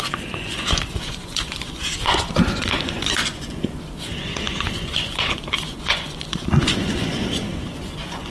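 Modular headphone parts being handled and fitted together: scattered clicks and knocks, the loudest a little over one and a half seconds in, with light rustling between them.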